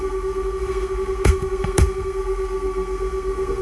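Two keystrokes on a computer keyboard, about half a second apart, over a steady background hum.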